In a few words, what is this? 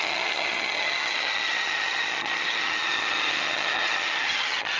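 power tool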